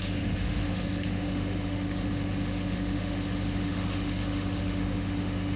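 Skid steer loader's engine idling with a steady low hum, with scattered light clicks of stones and gravel being sifted on screens.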